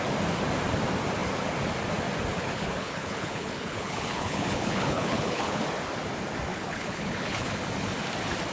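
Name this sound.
ocean surf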